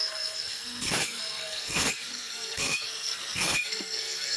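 Stick arc welding on steel tube: five short bursts of arc crackle, nearly a second apart, as the welds are laid down, over a faint steady high whine.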